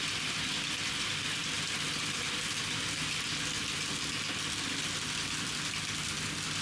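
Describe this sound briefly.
N-scale model trains running through a staging yard and helix.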